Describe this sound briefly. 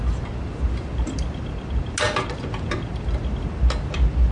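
Scattered clicks and clinks of metal engine parts and a screwdriver being handled while a small engine is taken apart.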